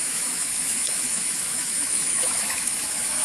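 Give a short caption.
Steady splashing and rushing of pond water, its surface churned by crowding, hungry bawal (pacu) fish.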